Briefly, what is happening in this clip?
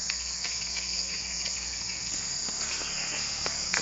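Steady, high-pitched insect chorus from roadside vegetation.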